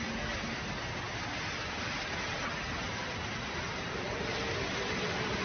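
Large sawmill band saw running and ripping through a log, a loud, steady noise.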